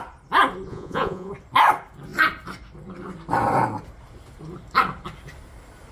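Bernese Mountain Dog puppy barking, about seven short barks over the first five seconds, one of them longer, then stopping.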